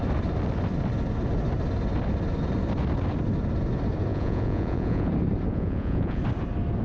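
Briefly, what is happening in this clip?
Steady wind rush over the microphone mixed with engine and road noise from a moving motorcycle.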